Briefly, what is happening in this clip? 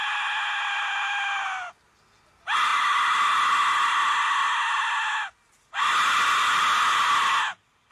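Aztec death whistle blown in long blasts.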